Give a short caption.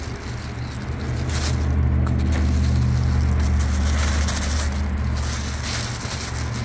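Barred Rock hens clucking softly while they peck at scattered rice, with scattered short clicks.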